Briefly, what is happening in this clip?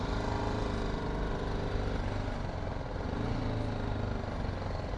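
Motorcycle engine running with surrounding traffic noise, heard from the rider's seat while filtering through slow traffic.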